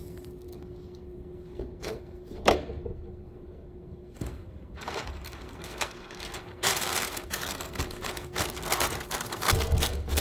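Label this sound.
food preparation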